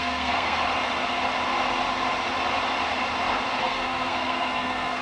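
Diesel engine of a rail track maintenance machine running steadily, a continuous even machine noise with a low hum.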